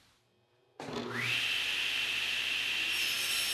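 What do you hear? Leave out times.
Two short knocks.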